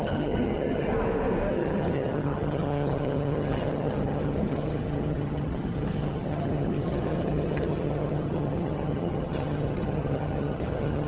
Cathedral ambience Śródmieście, Gdańsk, Poland - Cathedral ambient and voices from ticket office
Voices from ticket office with the ambience of the St John Cathedral.